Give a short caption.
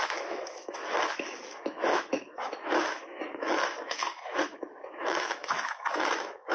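Mouthfuls of frozen pink shaved ice coated in milk powder being chewed.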